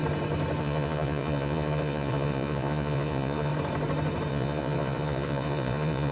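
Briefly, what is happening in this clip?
Electric line winder's motor running with a steady hum as it spins a Redington Run fly reel's spool, winding backing line onto it.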